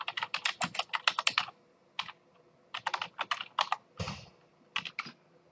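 Typing on a computer keyboard: a quick run of keystrokes for about two seconds, then, after a short pause, slower scattered keystrokes with one heavier stroke around the middle, stopping shortly before the end.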